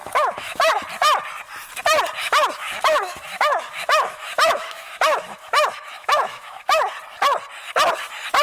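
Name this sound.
dog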